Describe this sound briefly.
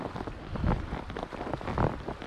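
Hiking boots splashing through a shallow river crossing over the sound of running water, the steps coming irregularly, and later footsteps on a dry dirt trail.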